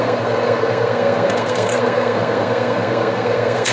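A steady low electrical hum, like a fan or shop appliance, with a brief faint scratch of a pencil marking the wood about one and a half seconds in and a sharp click just before the end.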